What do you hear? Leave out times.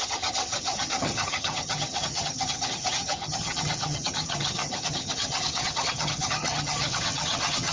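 Handheld sieve being shaken and tapped to sift a powdered sugar and cornflour mix, making a fast, steady, scratchy rasping rhythm.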